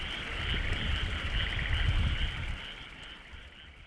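Frogs calling in chorus, a steady rapid trilling over a low rumble, fading out over the last second or so.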